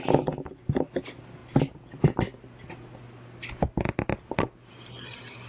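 Hands handling hardware: a string of about a dozen irregular sharp clicks and knocks with light scraping, loudest a little over one and a half seconds in.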